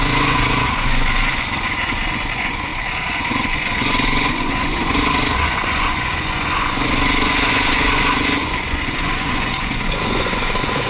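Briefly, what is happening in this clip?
Enduro dirt bike engine heard from the rider's helmet, its revs rising and falling continually as it is ridden over a rough, muddy track.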